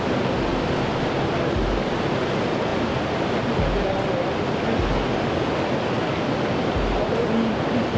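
Mountain stream rushing over rocks through a small cascade: a steady hiss of running water.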